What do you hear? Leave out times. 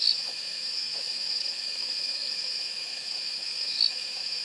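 Night chorus of crickets: a steady high trill.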